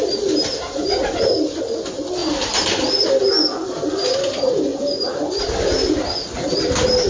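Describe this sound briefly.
A flock of Alföldi-Körösi tumbler pigeons cooing, many rolling coos overlapping without pause. A faint series of short high chirps repeats over them, with an occasional brief clatter.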